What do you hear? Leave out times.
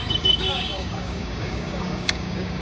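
Steady low rumble of street traffic with faint background voices.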